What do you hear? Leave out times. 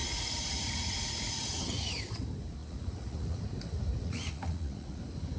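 Cordless drill boring through an aluminum plate.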